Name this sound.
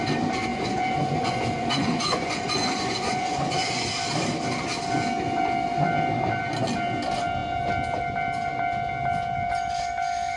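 train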